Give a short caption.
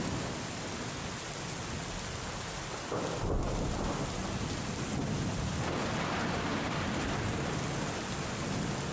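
Heavy rain falling steadily through a thunderstorm, with thunder.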